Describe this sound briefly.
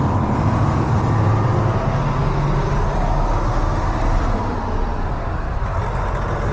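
John Deere 9430T tractor's 13.5-litre PowerTech diesel running at idle, with the rebuilt fan drive and belts turning.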